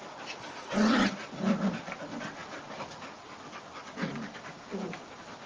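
Two dogs play-fighting, panting, with several short breathy bursts from them; the loudest comes about a second in.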